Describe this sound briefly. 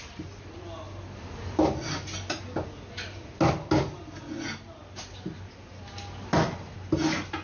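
Knife knocking on a cutting board as fish is cut, in scattered sharp knocks.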